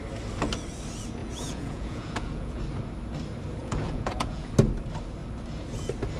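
1/18-scale Traxxas TRX-4M RC rock crawlers whirring as they climb over rocks, with scattered clicks and one sharper knock about four and a half seconds in as the trucks bump against the rock.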